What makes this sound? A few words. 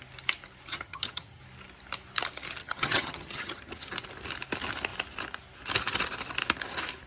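plastic bag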